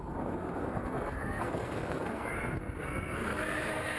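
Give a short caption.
Electric motor and pusher propeller of a Multiplex EasyStar RC glider whining steadily, with wind rushing over the plane.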